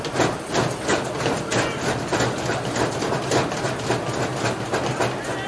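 A steady run of sharp knocks, about three a second, over a low steady hum.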